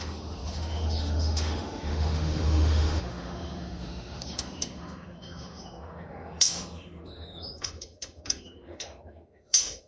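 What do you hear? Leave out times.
Ratchet and socket clicking in short irregular bursts while a suspension nut is undone, with metal tools clinking.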